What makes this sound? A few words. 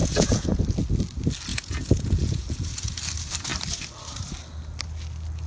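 pine needles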